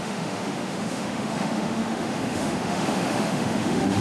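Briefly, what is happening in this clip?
CSX freight train of autorack cars rolling past close by: a steady rumble of steel wheels on the rails.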